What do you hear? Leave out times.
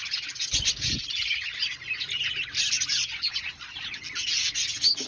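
A flock of budgerigars chattering without a break, many high chirps, warbles and squawks overlapping.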